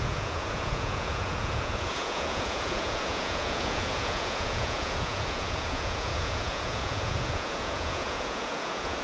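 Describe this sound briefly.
Small ocean waves breaking and washing up a sand beach.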